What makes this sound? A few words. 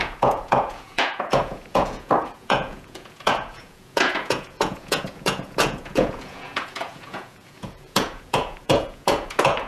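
axe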